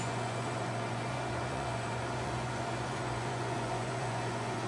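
Landis LCHH plain cylindrical grinder running with no work in it: the 30-inch grinding wheel spinning on its spindle motor and the hydraulic pump on, a steady low hum.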